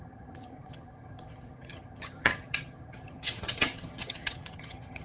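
Sharp small clicks and plastic crinkles from handling diamond-painting drill bags and containers. They are sparse at first and turn into a busy run of clicks about three seconds in.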